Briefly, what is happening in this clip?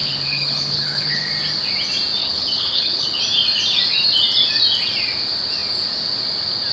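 Outdoor woodland ambience.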